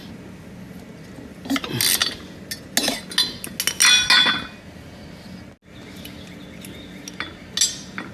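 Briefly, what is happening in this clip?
Ratchet with a 1/2-inch socket and a box-end wrench working a nut off a steel tractor pedal bracket: sharp metal-on-metal clinks and clicks in irregular clusters.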